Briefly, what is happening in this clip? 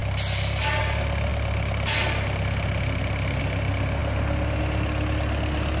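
Small Thaco dump truck's diesel engine running steadily at low revs as it manoeuvres on dirt.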